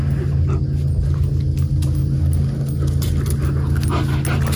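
American Eskimo Dog panting.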